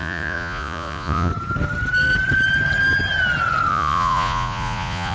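Ambulance siren wailing, its pitch sliding slowly up and down in long sweeps, with a long fall over the last couple of seconds before it starts rising again.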